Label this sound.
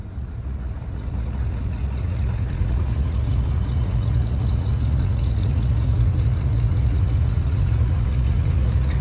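car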